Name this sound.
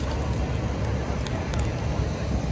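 wind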